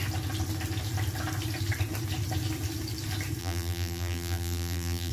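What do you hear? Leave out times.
Pieces of grouper head frying in oil in a nonstick pan: a steady sizzle with small crackles.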